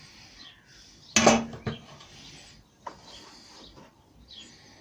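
A steel square set down with a single clatter and a brief ring, about one and a half seconds in. Faint bird chirps come and go in the background.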